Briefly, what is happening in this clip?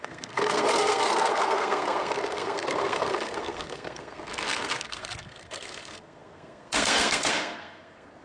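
RAP4 T68 M1919 paintball machine gun firing full auto: several short bursts of rapid, evenly spaced shots.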